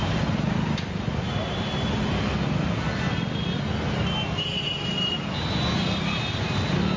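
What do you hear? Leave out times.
Street traffic on a flooded road: motorcycle and scooter engines running steadily, with a mix of high thin tones coming and going over the top.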